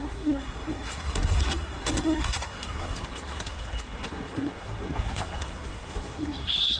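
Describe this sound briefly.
English Tippler pigeons cooing over and over in short low phrases. A few short high chirps and several sharp knocks come in between.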